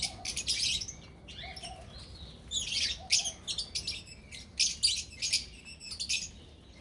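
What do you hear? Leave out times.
A colony of lovebirds chirping and chattering: many shrill, rapid calls overlapping in bursts, louder at times.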